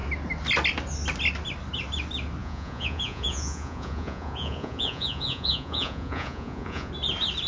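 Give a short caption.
Young chickens peeping and trilling in short, rapid, high call series over and over, with a few sharp knocks as the birds move about on a wooden floor, over a low steady hum.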